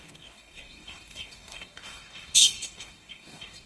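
Small birds chirping in a quick, steady series of short high calls, with one brief, loud rush of noise about two and a half seconds in.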